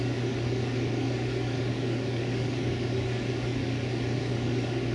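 Steady low hum with an even hiss over it: background room tone, unchanging.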